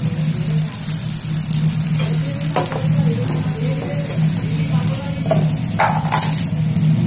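Lauz deep-frying in hot oil in a wok, a steady sizzle, with a few short knocks of a wire skimmer against the pan. The sound cuts off abruptly just before the end.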